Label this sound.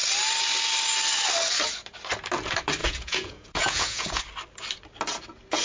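cordless drill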